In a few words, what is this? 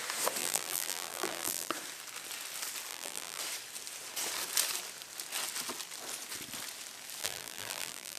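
crinkling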